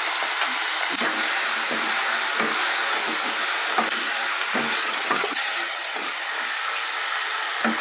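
Capsicum and onion with sauce frying in oil in a non-stick kadai, with a steady sizzle. A wooden spatula stirring them scrapes and knocks against the pan every so often.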